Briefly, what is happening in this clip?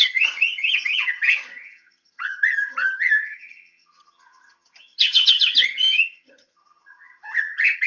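White-rumped shama (murai batu) singing.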